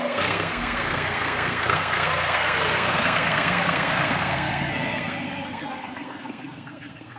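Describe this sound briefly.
Powertrac Euro 50 tractor's diesel engine running under load as it hauls a loaded trolley through mud.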